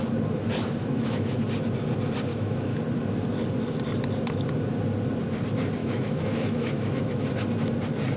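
Watercolour paintbrush scrubbing paint up from a small pan and brushing it onto paper: soft, scattered scratchy strokes over a steady low hum.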